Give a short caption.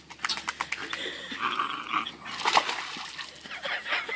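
An Irish red setter puppy splashing and pawing at the water in a plastic paddling pool, in repeated bouts, with a dog barking now and then.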